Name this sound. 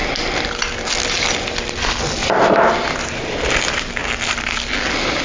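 rustling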